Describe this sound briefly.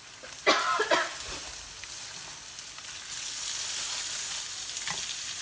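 Raw beef shank cubes frying in a hot wok of spice paste, a steady sizzle.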